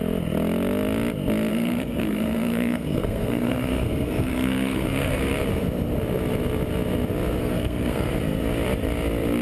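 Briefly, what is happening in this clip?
Honda CRF dirt bike engine running while being ridden, its pitch rising and falling as the throttle opens and closes.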